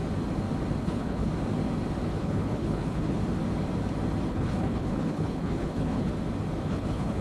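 Steady low rumble and hiss inside a parked car's cabin with the engine idling.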